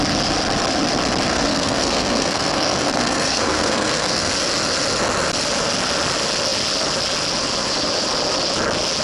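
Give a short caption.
Motorcycle engine running at track speed under wind rush on the microphone.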